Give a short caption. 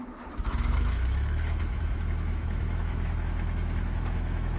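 1958 Ferguson FE35 tractor engine starting.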